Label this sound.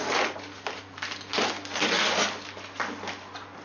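cardboard box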